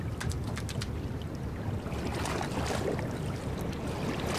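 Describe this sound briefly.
Handling noises aboard a plastic fishing kayak: scattered knocks and clicks over a steady rush of wind and water.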